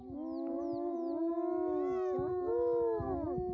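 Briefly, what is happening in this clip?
A pack of spotted hyenas calling at once: many long, wavering cries overlapping, each gliding up and down in pitch.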